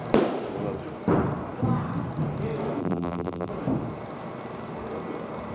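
Two sharp impacts about a second apart, the first the loudest, followed by indistinct voices.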